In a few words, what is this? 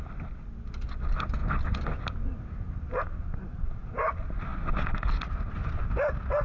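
dog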